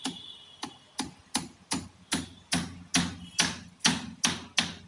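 A hammer striking the timber of a wooden column formwork (shuttering) box in a steady run of sharp blows, about two and a half a second, a dozen or more in all.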